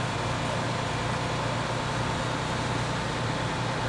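Steady street noise with a low engine hum from a motor vehicle running.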